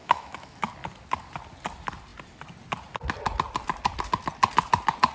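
Gaited horse's hoofbeats on a paved path: sharp, crisp clip-clops, uneven at first, settling about two-thirds in into a fast, even beat of about six steps a second.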